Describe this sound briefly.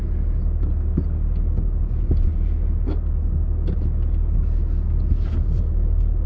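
Toyota GR Supra (MK5) engine idling steadily while the car sits stationary, heard from inside the cabin as a low, even hum, with a few small clicks and knocks from movement in the cabin.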